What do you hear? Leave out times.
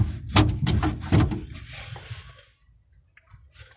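Handling noise in a tractor cab with the engine off: irregular rustling, scraping and clicks in two busy stretches.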